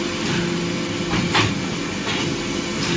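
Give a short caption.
Automatic optimizing wood cross-cut saw running.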